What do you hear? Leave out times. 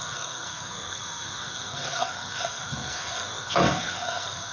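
Silicone spatula knocking and scraping in a nonstick frying pan as ground spices and green chillies are stirred into oil.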